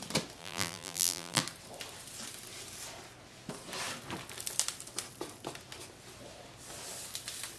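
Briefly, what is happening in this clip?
Cardboard box being opened by hand.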